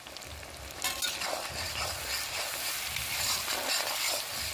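Onion with garlic, ginger and green chilli pastes frying in hot oil in a kadai while being stirred. The sizzle picks up about a second in, with a few sharp knocks of the stirring utensil against the pan.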